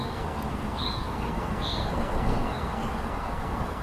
Drzymały, Gorzów Wielkopolski, Polska - Siemiradzkiego park.
Birds in Siemiradzkiego park. The place where recording has been captured used to be the pond with the small waterfall before the second war, now it's a dry part of the park.
23 April 2020, ~15:00